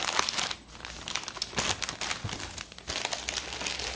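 Plastic wrapping of KF94 face-mask packs crinkling as they are handled and lifted out of a cardboard box. It comes in several bursts, the loudest in the first second.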